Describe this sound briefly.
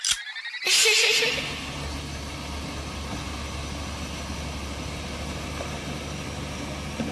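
Heavy diesel engine of a MAN 540 heavy-haul truck running steadily.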